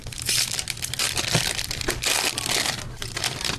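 Foil wrapper of a Topps Tier One trading-card pack being torn open and crinkled by hand: an irregular, crackling rustle of thin foil.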